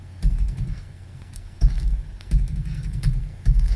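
Typing on a computer keyboard: a few short runs of keystrokes with brief pauses between them.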